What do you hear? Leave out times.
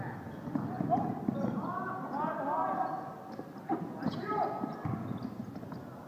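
Sound of a basketball game on a gym's hardwood court: repeated knocks of footsteps and bouncing ball.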